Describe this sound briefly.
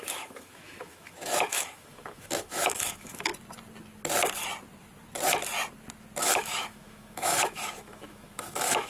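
Kitchen knife slicing a red onion on a wooden cutting board.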